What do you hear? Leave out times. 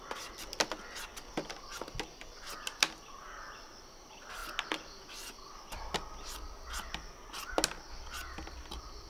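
Knife peeling a raw green papaya, its blade making crisp, irregular strokes through the skin, with crows cawing a couple of times.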